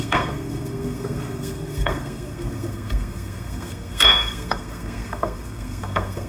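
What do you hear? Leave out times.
Wooden rolling pin rolling out a sheet of dough on a floured worktop: a low steady rumble of the rolling, broken by a few sharp knocks and clicks.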